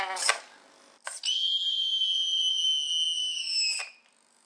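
A pitched sound dies away, then after a single click comes a steady high whistle-like tone, held about two and a half seconds, dipping slightly in pitch just before it cuts off.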